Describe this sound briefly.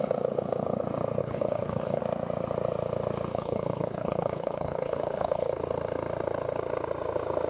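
Airbus H135 (EC135) twin-turbine helicopter approaching to land, its rotor and engine noise growing steadily louder as it comes closer and descends.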